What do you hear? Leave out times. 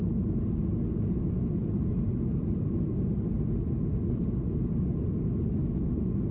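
Cabin noise inside a Boeing 737-800 taxiing: a steady, even low rumble from the CFM56 engines at idle and the wheels rolling on the taxiway, with no rise in engine pitch.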